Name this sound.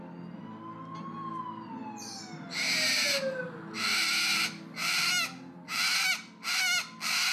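cockatoo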